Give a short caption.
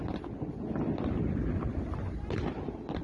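Fireworks going off: about six sharp bangs at uneven intervals.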